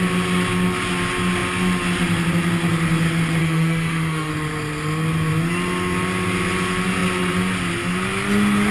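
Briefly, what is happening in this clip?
Snowmobile engine under way.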